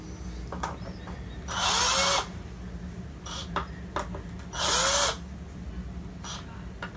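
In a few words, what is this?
electric screwdriver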